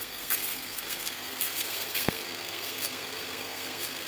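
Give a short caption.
Steady outdoor background hiss with scattered faint ticks and taps.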